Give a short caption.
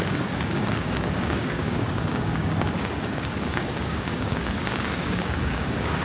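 Wind gusting against the microphone, a low rumbling buffet, over a steady hiss of rain on wet pavement.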